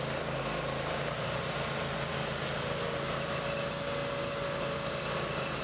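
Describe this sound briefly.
Small engine driving a compressed earth block press, running steadily under load.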